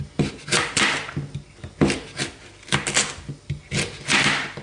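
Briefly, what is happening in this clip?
Knife slicing carrots into rounds on a cutting board: runs of quick, crisp cuts, each ending in a tap of the blade on the board.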